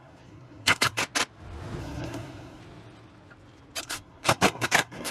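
Drill driving a screw into a pine block: a short motor whirr about two seconds in, between bunches of sharp clicks and knocks from the tool and the wood.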